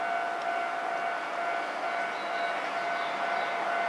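Railway platform ambience with a steady tone held at one pitch with overtones over a faint even background noise, as a train approaches from far down the line.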